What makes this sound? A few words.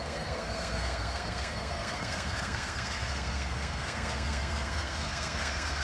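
diesel locomotive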